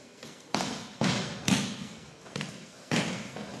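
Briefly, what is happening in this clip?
Bodies and hands hitting tatami mats as an aikido partner takes repeated falls, about nine sharp thuds and slaps in quick succession, each echoing briefly in a large hall.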